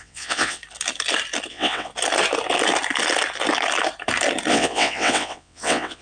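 Shiny foil wrapper of a 1998 Topps Chrome Football trading-card pack being torn open and crinkled as the cards are slid out. The crackling starts about half a second in, comes in quick bunches, and stops shortly before the end.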